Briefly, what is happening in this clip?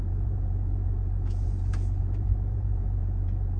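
Steady low rumble of a Range Rover idling, heard inside the cabin, with a few faint clicks of fingers tapping the touchscreen.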